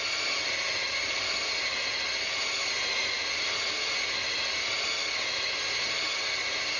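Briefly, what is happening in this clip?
Cordless drill running at a steady speed with a high whine, spinning polyurethane longboard wheels while a round file rasps against them, cutting grooves.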